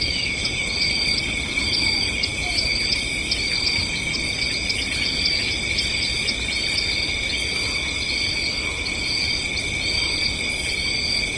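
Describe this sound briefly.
Night-time chorus of crickets and other insects: a steady high trill.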